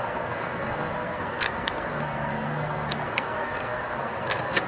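A few light clicks and ticks of thin plastic screen-protector film and its tabs being peeled and handled by fingers, more of them toward the end, over a steady background hiss.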